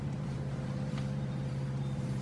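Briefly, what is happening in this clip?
A steady low motor hum that holds one pitch throughout, with a few faint clicks over it.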